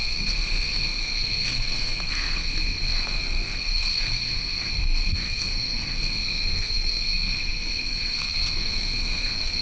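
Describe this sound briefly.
Steady, unbroken high-pitched chorus of insects such as crickets, with a low rumble and a few light knocks underneath.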